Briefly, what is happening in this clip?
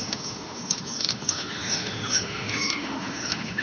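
Hand work with a box-end wrench on a rusted motorcycle swing arm: scattered metallic clicks and clinks.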